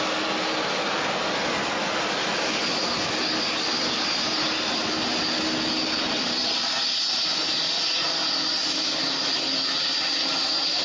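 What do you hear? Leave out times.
Jet airliners running on an airport apron.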